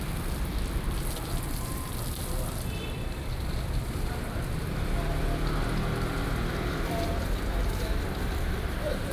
Gongqian Rd., Gongguan Township - In front of the temple
traffic sound, In front of the temple, Small village, Binaural recordings, Sony PCM D100+ Soundman OKM II
Miaoli County, Taiwan